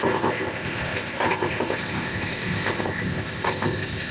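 Battery-powered motorised peekaboo cat toy running: a steady low motor hum with scattered light clicks and knocks from the mechanism and the cats around it.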